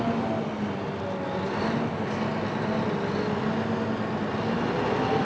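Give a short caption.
Engine of the vehicle carrying the camera, heard from inside, its pitch rising and falling slowly as it speeds up and slows in city traffic.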